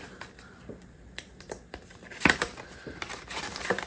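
Paper banknotes and plastic cash envelopes being handled: soft rustling and crinkling with a few sharp clicks, the loudest about two and a half seconds in.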